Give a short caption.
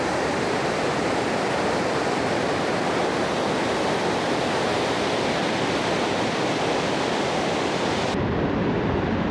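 Barachukki Falls, a large multi-tiered waterfall on the Kaveri River running high with water, rushing loudly in a steady, even wash of noise.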